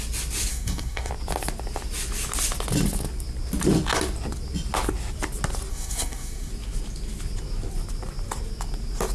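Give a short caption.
Paperboard retail box and its card insert handled and opened by hand: scattered taps, clicks and rustling of card and paper.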